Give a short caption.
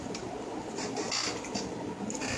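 Scattered light clicks and taps of ring light and tripod stand parts being handled and fitted together.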